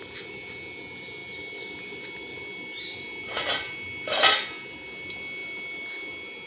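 Electric blower of a 4-inch wood-fired rocket stove running steadily with the forced-draught fire, a low steady rush with a thin steady whine above it. Two short bursts of noise about three and a half and four and a half seconds in.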